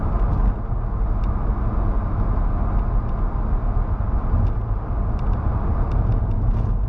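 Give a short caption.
Volkswagen Saveiro pickup driving on a paved highway, heard from inside the cab: a steady rumble of engine and tyre noise.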